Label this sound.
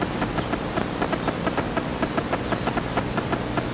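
ticking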